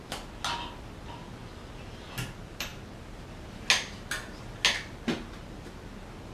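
Sharp metallic clicks and clinks, about eight at irregular intervals, as a hex key and the bicycle's stem parts knock together while the stem is fitted on the steerer tube. The loudest click comes about three and a half seconds in.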